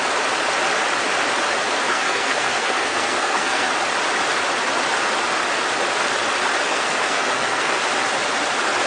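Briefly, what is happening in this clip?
Rocky mountain stream rushing and splashing over boulders and small cascades in a steady, unbroken rush of water.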